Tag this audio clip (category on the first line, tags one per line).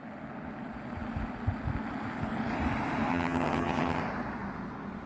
Sound effects > Vehicles
studded-tires
asphalt-road
car
wet-road
moderate-speed
passing-by